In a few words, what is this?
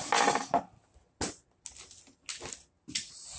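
vinyl film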